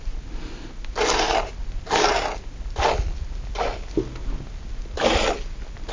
Milking the goat by hand in village